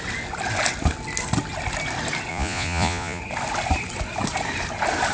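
Pool water splashing and sloshing as a Blue Heeler and a person wade and move about, with a few short sharp slaps scattered through.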